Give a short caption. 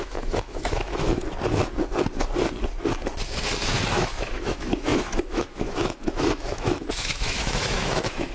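Frozen, compacted shaved ice being bitten and chewed close to the microphone: a dense, continuous run of crisp crunches and crackles.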